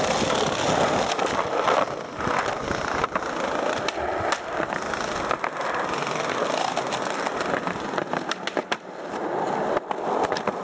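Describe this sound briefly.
Skateboard wheels rolling over asphalt and concrete, with repeated sharp clacks of the board hitting the ground.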